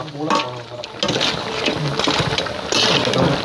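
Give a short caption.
Metal ladle stirring and scraping a thick meat stew in a large steel wok, with the stew sizzling as it cooks.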